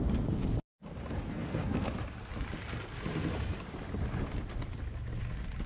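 Wind buffeting the microphone over a steady rush of wind and water aboard a sailboat under way in choppy sea. It drops out for a moment about half a second in.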